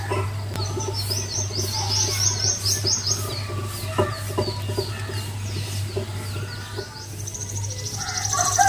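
Small birds chirping in quick runs of high notes, and a chicken calling near the end, over a steady low hum.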